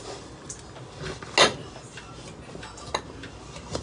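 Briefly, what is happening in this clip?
Pie dough being pressed and squeezed together by hand in a bowl.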